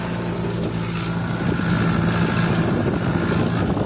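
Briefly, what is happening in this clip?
Fiat 640 tractor's four-cylinder diesel engine running hard and steady under heavy load while dragging chained logs through deep mud.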